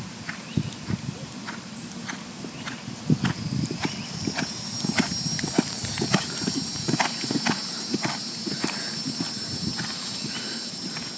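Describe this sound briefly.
A ridden horse's hooves on grass turf.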